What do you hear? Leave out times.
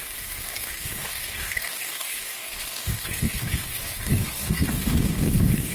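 Small garden-pond waterfall, water trickling and splashing steadily off a sandstone boulder into the pond.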